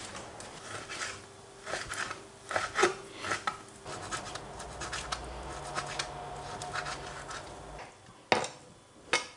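Kitchen knife cutting raw chicken on a plastic cutting board: scraping and light taps of the blade. Near the end come three sharp knocks.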